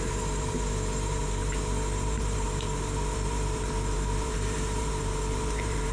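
Steady low electrical mains hum with hiss from the recording chain, with a few faint clicks.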